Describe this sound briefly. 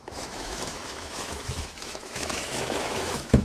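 Packing paper rustling and cardboard scraping as a box is unpacked.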